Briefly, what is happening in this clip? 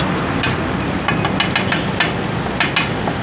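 Metal spatula clanking and scraping on a large iron tawa as liver is stir-fried, in quick runs of sharp clinks, over a steady hiss of frying.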